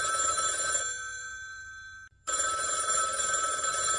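Old-fashioned electric telephone bell ringing twice. The first ring cuts off about a second in and its tone dies away, and the second ring begins about halfway through.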